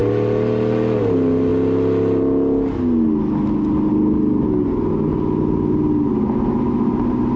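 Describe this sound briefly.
Ram 1500's 5.7-litre Hemi V8 through a Borla S-Type cat-back exhaust while driving, picked up down by the rear tyre with tyre and road noise. The engine cruises steadily.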